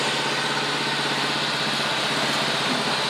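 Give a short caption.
John Deere JX75 walk-behind mower's Kawasaki FC150V single-cylinder engine running steadily, just after being restarted.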